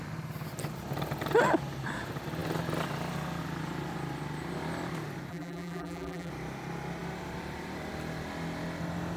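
Honda CBR150R single-cylinder engine running steadily while riding. A short, loud sound that wavers in pitch cuts in briefly about one and a half seconds in.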